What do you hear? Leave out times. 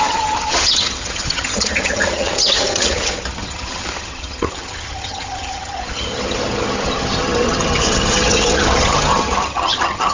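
Chickens clucking now and then, with light metallic clicks and taps from hands and a tool working on the engine's fuel filter fittings.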